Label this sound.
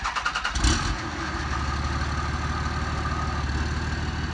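diesel engine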